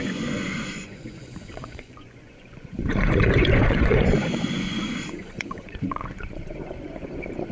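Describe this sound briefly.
Scuba diver breathing underwater through a regulator.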